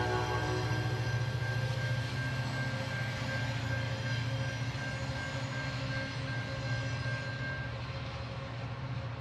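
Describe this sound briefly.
EMD F59PHI diesel locomotive and its passenger train running past a grade crossing and pulling away, with a low engine rumble and wheel noise that fade steadily as the train recedes.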